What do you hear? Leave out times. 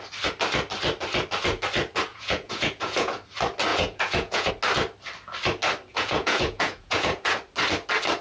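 A deck of oracle cards being shuffled by hand, overhand.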